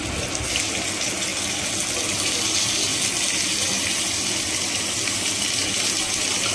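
Hot cooking oil sizzling in a frying pan, a steady hiss that swells a little in the first second and then holds.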